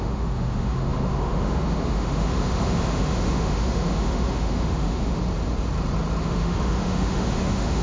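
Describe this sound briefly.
Wind rushing and buffeting through the open front windows of a 2021 Tesla Model S Plaid at track speed, around 75–80 mph, mixed with tyre and road noise. A low hum wavers in pitch underneath.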